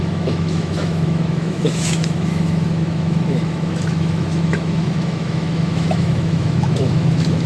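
Small engine running steadily with a low, even drone, with a few brief faint knocks and splashes over it.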